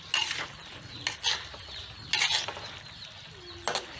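Metal spatula scraping and knocking against a steel wok while stirring catfish pieces in sauce: about five sharp scrapes, unevenly spaced.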